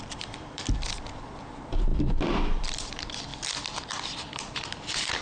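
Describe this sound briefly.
Foil trading-card booster pack crinkling as it is handled and cut open with scissors, in a string of short crackling rustles.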